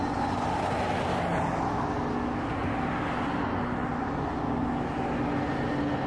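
Steady droning hum with a few held tones and a rushing swell that builds about a second in and fades by two seconds.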